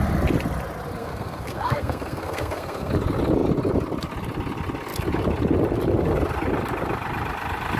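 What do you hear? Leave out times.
A farm tractor's diesel engine runs steadily at working revs while the tractor is stuck in deep paddy mud hitched to a leveller.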